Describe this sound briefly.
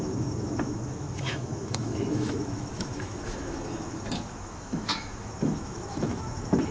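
Crickets chirping steadily in a high, even drone, with a few light clicks and taps scattered through it.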